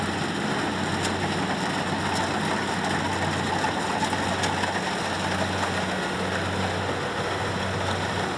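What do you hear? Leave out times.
Kubota rice combine harvester's diesel engine running steadily under working load.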